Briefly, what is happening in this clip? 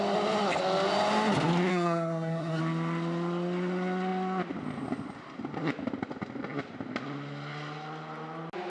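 Rally car engines running hard at full throttle, pitch climbing and dropping repeatedly through gear changes as several cars pass in turn, some holding steady high revs between.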